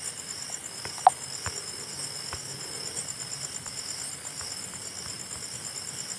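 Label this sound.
insects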